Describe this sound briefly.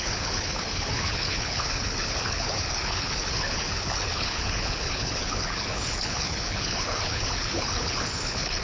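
Steady outdoor background hiss, strongest high up.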